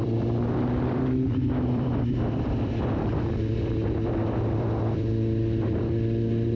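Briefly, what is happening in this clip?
Kawasaki Z750 inline-four engine running through an Akrapovic exhaust with the dB killer removed, pulling steadily under way, its note slowly rising in pitch.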